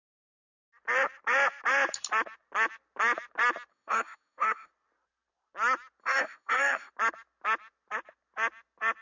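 Mallard ducks quacking: a run of about ten quacks starting about a second in, a short pause about halfway, then another run of about ten quacks.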